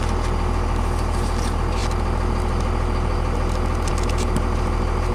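Cummins turbo-diesel straight-six of a 2001 Dodge Ram idling steadily, heard from inside the cab, with a light rustle of paper on top.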